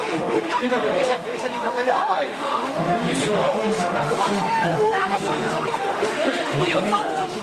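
Crowd chatter: many people talking at once, their voices overlapping without a break.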